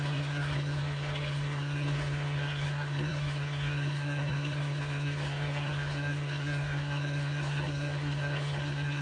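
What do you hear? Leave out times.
Facial tissue and kitchen towel paper cutting and converting machine running: a loud, steady mechanical din with a constant low hum.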